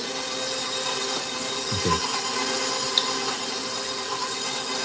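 Electric stand mixer running steadily, its flat beater churning thick chocolate buttercream frosting in a stainless steel bowl.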